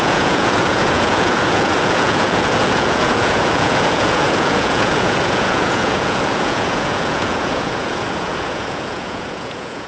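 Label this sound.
jet engine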